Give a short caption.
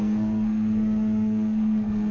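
Nissan 370Z's 3.7-litre V6 engine, heard from inside the cabin at racing speed. Its pitch repeatedly climbs under acceleration and drops back with gear changes and braking.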